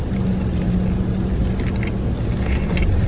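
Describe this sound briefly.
Close-up eating of Cajun-seasoned corn on the cob.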